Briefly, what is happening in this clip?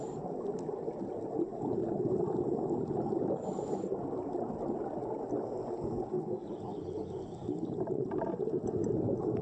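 Scuba diver's regulator breathing heard through an underwater camera housing: a steady, muffled bubbling rumble of exhaled air.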